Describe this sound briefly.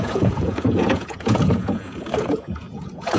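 A fishing handline being hauled in hand over hand aboard a small boat: irregular rustling, with clicks and knocks.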